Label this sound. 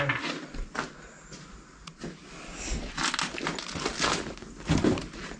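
footsteps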